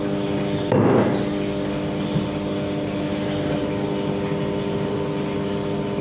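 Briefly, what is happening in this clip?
Kitchenware clinking and knocking.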